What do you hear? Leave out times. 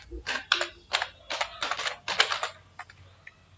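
Computer keyboard typing.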